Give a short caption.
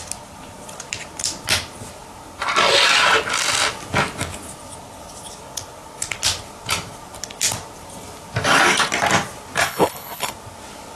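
K'nex plastic rods and connectors being snapped together and handled, giving many sharp separate clicks with two short rustling, rattling stretches of plastic pieces moved about.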